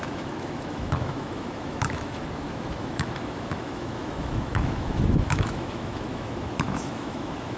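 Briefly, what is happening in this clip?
A soccer ball kicked again and again against a brick wall and trapped on the rebound.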